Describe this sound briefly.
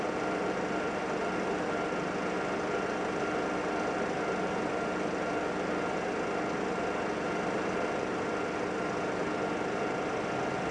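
Electric train running along the line, a steady rumble with rail-joint clickety-clack.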